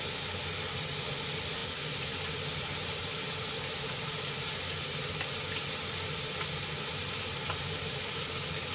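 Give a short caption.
Pork, eggplant and vegetables sizzling steadily as they fry in oil in a frying pan.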